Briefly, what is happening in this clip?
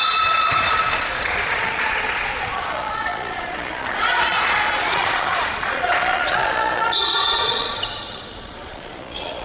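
Indoor basketball game: a basketball bouncing on the hardwood court, with players and spectators calling out in a large, echoing hall.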